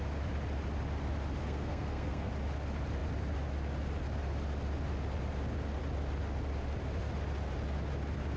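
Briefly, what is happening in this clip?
Single-engine Cessna 172's 180 hp four-cylinder engine and propeller droning steadily in flight, heard through heavy wind noise on an outside wing-strut microphone.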